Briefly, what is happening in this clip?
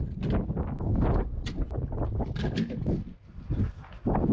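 Refuelling and windscreen-washing handling noises at a van.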